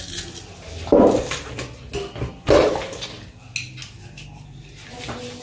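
Two loud knocks about a second and a half apart, with lighter clicks and clinks between them: kitchen utensils striking a hard surface while garlic and onion are prepared by hand instead of being pounded in a mortar.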